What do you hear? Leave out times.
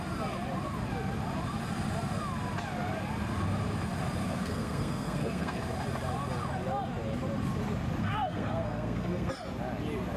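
A competition off-road 4x4 hauling itself up a steep muddy bank on its winch line: a steady motor drone that shifts in pitch now and then, under many voices talking and calling out.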